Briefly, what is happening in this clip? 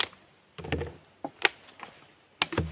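Close handling noise: a quick run of sharp clicks and knocks.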